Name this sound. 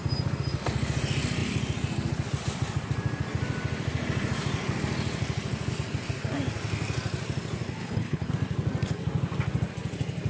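motorcycle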